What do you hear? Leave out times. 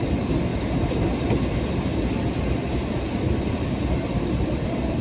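Steady low rumble of car engine and tyre noise from a car driving along a wet, slushy city road.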